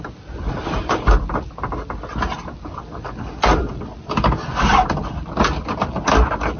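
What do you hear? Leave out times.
Clicks, clacks and light knocks of a Sanyo M-W1L boombox's plastic casing and cassette doors being handled while it is taken apart.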